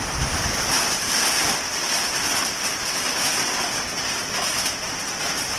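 Heavy rain falling steadily in a strong wind, a dense even hiss. Low wind buffeting on the microphone eases within the first second.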